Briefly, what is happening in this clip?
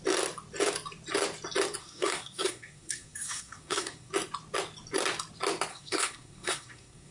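Crispy bacon being bitten and chewed close to the microphone.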